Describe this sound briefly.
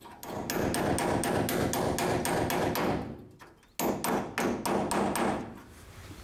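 Cordless drill boring out a seized, rusted hinge screw in a steel truck door. It runs in several loud bursts with quieter pauses between them, and rapid knocking runs through each burst.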